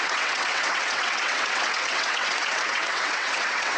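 Audience applauding steadily: many people's hand claps blending into one dense, even patter.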